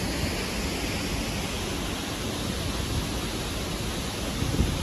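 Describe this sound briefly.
Steady rushing of a large waterfall.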